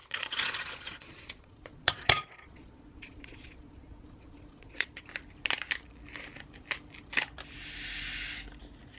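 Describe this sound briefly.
Kitchen tableware sounds: chopsticks and a frying pan clinking and tapping, ice knocking in a glass, and liquid poured into a glass of ice in a few hissing stretches.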